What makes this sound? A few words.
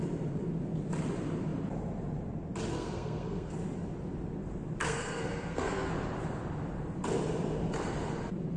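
impacts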